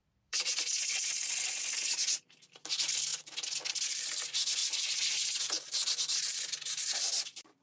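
Sandpaper rubbed by hand over the white-surfaced chipboard board in quick back-and-forth strokes, making a loud scratchy hiss. It breaks off briefly about two seconds in, runs on, and drops to a few faint rubs near the end.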